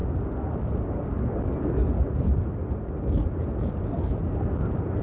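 Wind buffeting the microphone of a Yamaha Aerox scooter riding at about 45–50 km/h, a loud steady rush heavy in the low end, with the scooter's engine and road noise underneath.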